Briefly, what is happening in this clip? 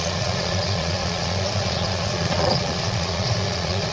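A steady mechanical hum over garlic and green chillies frying gently in olive oil in a stainless steel pot.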